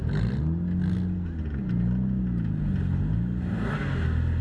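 Demolition derby car's engine revved in a series of rising and falling throttle blips, then holding a steady, even note near the end.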